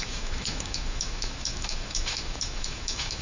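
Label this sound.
computer mouse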